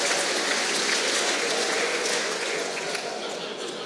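Audience applauding in a large hall, dying away gradually over a few seconds, with some voices mixed in.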